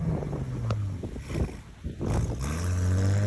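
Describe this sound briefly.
Mercedes-Benz E350's naturally aspirated 3.5-litre V6 revved again and again, pitch climbing and falling, through an exhaust with the catalytic converters removed and the stock mufflers rebuilt inside for a louder note, with bursts of sharp crackle as the revs drop.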